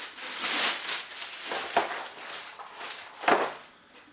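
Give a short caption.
Clear plastic bag crinkling and rustling as a robot vacuum is pulled out of it and out of its cardboard box.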